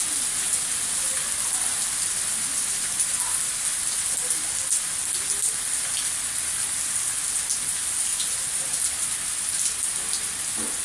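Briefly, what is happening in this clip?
Small hail falling with rain: a steady hiss of pattering, with scattered sharp ticks of hailstones striking the ground.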